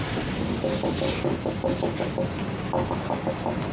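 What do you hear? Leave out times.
Pencils writing on paper at desks: a quick run of short scratches and taps in a small room.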